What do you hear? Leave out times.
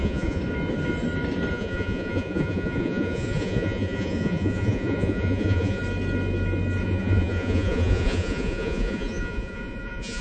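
VIA Rail passenger train of LRC coaches passing over a level crossing.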